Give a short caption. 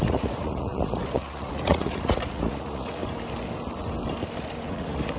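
Wind buffeting the microphone of a moving bicycle: a loud, low rumble that swells and eases as the rider goes.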